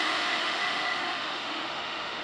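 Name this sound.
level crossing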